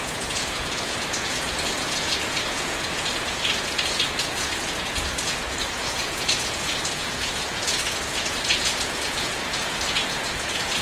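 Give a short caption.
Steady rain falling: a constant hiss with many small, sharp drop ticks scattered through it, even in level throughout.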